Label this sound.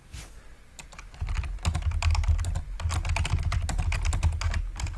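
keyboard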